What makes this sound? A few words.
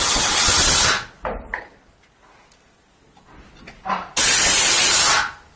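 air screwdriver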